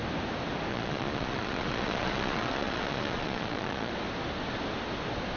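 Ocean surf washing on the shore, a steady rushing noise with no distinct breaks.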